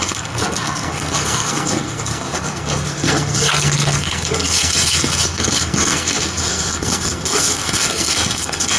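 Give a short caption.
Two boxer dogs' paws crunching and scuffling on crusted, icy snow as they wrestle and run.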